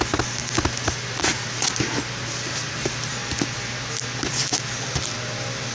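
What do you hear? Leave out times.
Scattered light taps and clicks of fingers on a tablet's touchscreen and casing over a low steady hum.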